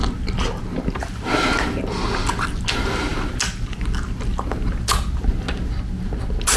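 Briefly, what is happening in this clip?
A person biting into and chewing barbecue rib tips close to the microphone, with a scattering of short, wet mouth smacks.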